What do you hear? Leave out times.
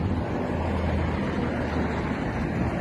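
Steady wind noise on the microphone, with a faint low hum underneath.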